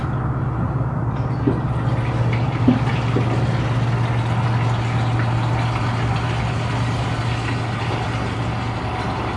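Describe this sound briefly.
Gasoline pouring from a plastic jug into a Kawasaki KX250F dirt bike's fuel tank, a steady splashing trickle.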